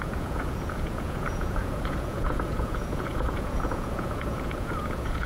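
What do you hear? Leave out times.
Wheels rolling over a loose gravel track: a faint continuous crackle of stones with scattered sharp ticks, over a thin steady whine.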